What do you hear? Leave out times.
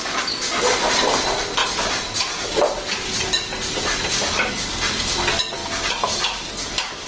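Potato pancakes sizzling in oil in a frying pan, with a utensil scraping and clinking irregularly against a pan as minced meat and vegetables are stirred.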